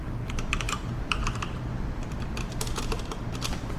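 Typing on a laptop keyboard: a quick, irregular run of key clicks, with no words over it.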